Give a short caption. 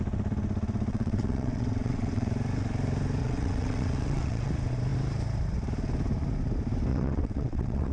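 Motorcycle engine running as the bike is ridden slowly along a rough dirt lane.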